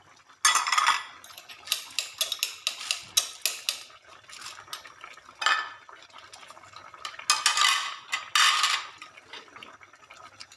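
Metal kitchenware being handled: pots, pans and utensils clattering and clinking in several bursts, loudest about a second in and again from about seven and a half to nine seconds, with a run of quicker clinks in between.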